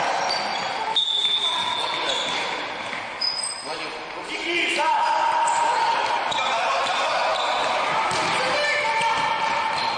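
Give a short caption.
Live futsal play in a large echoing sports hall: the ball being kicked and bouncing on the hardwood floor, players' shoes squeaking, and voices calling out across the court.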